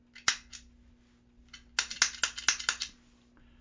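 Mechanical footswitch of a Haunted Labs Old Ruin distortion pedal clicking as it is pressed by hand: a couple of clicks in the first second, then a quick run of about eight clicks around the middle. The switch clicks audibly in the room, though the click does not go through the guitar signal.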